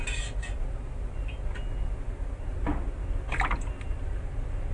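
Yard-long beans being stirred in a bowl of cold water: a few short splashes and drips near the start and again about three seconds in, over a low steady hum.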